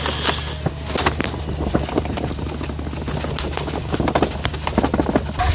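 Hardwood ash pouring from a paper grocery bag into a plastic bucket: a soft patter with rustling of the paper bag and scattered light clicks, the sharpest about a second in.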